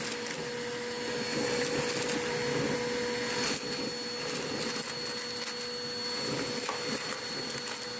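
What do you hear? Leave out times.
Upright bagless vacuum cleaner running steadily with a constant motor whine while sucking up a pile of paper and foil confetti from a rug, with scattered faint clicks and rattles of debris going up into the clear dust cup.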